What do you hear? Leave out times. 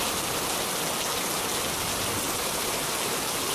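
Steady rain falling, a dense even hiss with fine ticks of individual drops.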